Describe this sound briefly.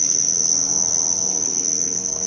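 Steady chorus of crickets, a continuous high-pitched trill that holds level, with a faint low steady hum underneath.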